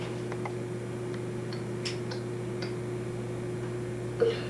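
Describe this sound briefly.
Scattered light snips of hair-cutting scissors, irregular sharp clicks, over a steady hum.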